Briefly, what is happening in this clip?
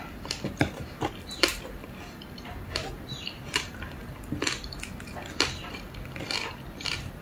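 Ice being bitten and chewed: a person crunches through a block of matcha-powdered ice with passion fruit, giving many sharp, irregular cracks and crunches.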